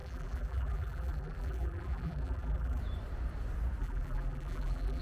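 Steady outdoor background of low rumble and rushing noise, with a bird giving a quick string of short high chirps about five seconds in.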